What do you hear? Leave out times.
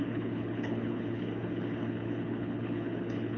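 Steady low hum with a light background hiss: the room tone of the interrogation-room recording, no speech.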